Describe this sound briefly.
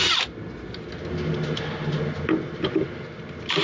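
Makita cordless drill driving screws through a wine barrel's steel hoop into the wooden staves. A short burst comes first.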